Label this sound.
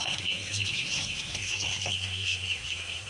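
ducklings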